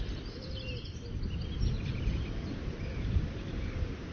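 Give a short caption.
Birds chirping and calling in scattered short trills over a steady low wash of lake water.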